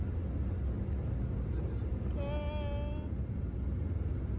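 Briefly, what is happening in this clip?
Cabin of a Boeing 787-8 on its takeoff roll: a loud, steady low rumble of the jet engines and the wheels on the runway, heard from a window seat over the wing.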